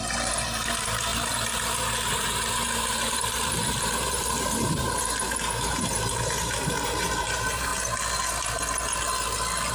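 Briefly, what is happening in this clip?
Kubota MX5000 tractor's diesel engine running steadily under load while the rear rotary tiller churns the soil, with a dense clatter of small ticks over the engine.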